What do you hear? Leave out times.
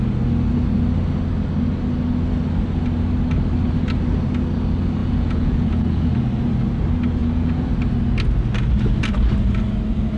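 Toyota four-wheel drive's engine and drivetrain heard from inside the cab while driving on sand, starting after a brief silence.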